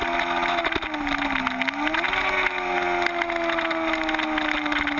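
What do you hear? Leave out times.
Kawasaki Ninja 250's parallel-twin engine running hard at high revs, heard from a camera on the bike. Its pitch jumps abruptly a couple of times with gear changes and dips sharply.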